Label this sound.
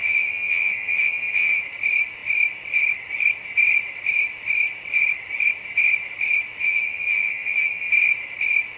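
cricket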